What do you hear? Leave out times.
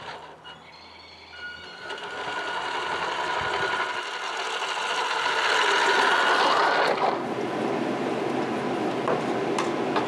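Scratch-built RC model truck's electric drive motor and 3D-printed gearboxes whining steadily as it drives over paving stones.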